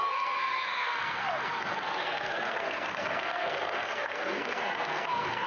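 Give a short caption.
Volleyball rally in a gym: sharp thuds of the ball being served and hit, mixed with continual shouting and cheering from players and spectators.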